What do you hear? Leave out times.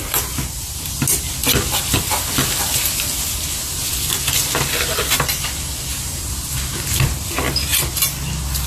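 Knife and cutlery working a grilled Wagyu ribeye steak: irregular sharp knocks, clicks and scrapes, a few of them louder, over a low steady background rumble.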